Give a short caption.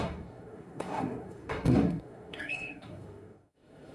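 Kitchen handling sounds from a baking tray being drawn out of an electric oven.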